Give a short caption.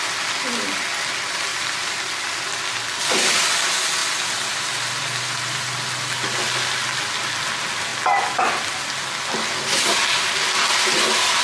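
Raw chicken pieces sizzling in hot chilli spice paste in a metal wok, with a metal spatula scraping and knocking against the pan as they are stirred and turned.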